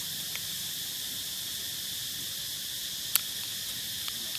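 A steady, high insect drone, with one sharp click a little over three seconds in and a couple of fainter ticks.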